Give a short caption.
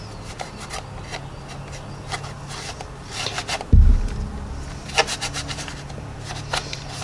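Damp paper towel rubbing and wiping over the painted plastic of a scale model helicopter, taking off dried clay wash, with small scratchy ticks from handling the plastic.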